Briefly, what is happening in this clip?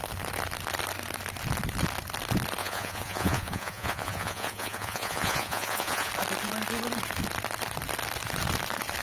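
Rain and wind on loose plastic sheeting: a steady crackling patter, with gusts of wind buffeting the microphone as low rumbles now and then.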